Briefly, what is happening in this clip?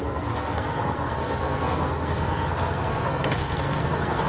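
Nissan Diesel 7E city bus's diesel engine running under way, heard from the cabin floor.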